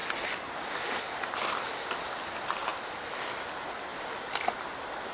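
Soft footsteps and scuffs on riverbank gravel and stones, with one sharp click about four and a half seconds in, over a faint steady hiss.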